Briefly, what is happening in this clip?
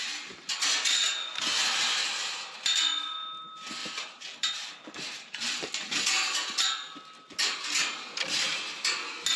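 Metal tube-frame gate with a wire-mesh panel clanking and rattling as it is handled and set against a tree trunk: many irregular sharp metallic knocks, several ringing briefly.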